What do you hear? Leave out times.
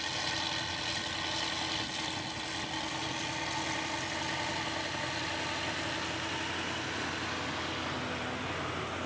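Kirovets K-701M tractor's turbocharged V8 diesel running steadily under load while pulling a disc harrow, with a high whine over the engine note.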